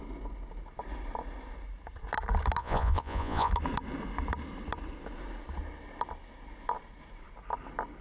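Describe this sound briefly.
Snowboard sliding down groomed snow.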